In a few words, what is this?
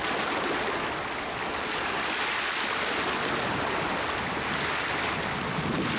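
wind and water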